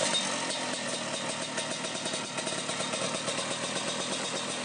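Classic Vespa's stock two-stroke single-cylinder engine running steadily through an RF racing expansion-chamber exhaust that exits on the right. The exhaust note is crisp.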